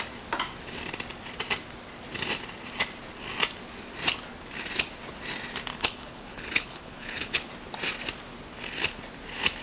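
Carving knife shaving thin curls off the edge of a pale wooden board: a steady series of short, crisp slicing cuts, about one or two a second.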